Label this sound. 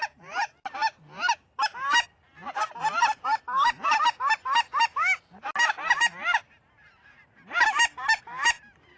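snow goose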